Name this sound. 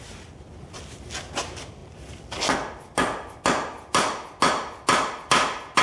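hammer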